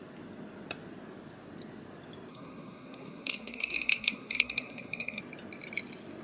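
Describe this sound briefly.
A sharp click as the knob on a glass gravity-release teapot's lid is pressed down, opening the infuser's valve.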